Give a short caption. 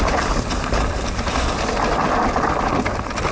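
Mountain bike descending a leaf-covered dirt trail: knobby tyres rolling and crunching over dry leaves and dirt, with the bike rattling over bumps, in uneven surges of noise.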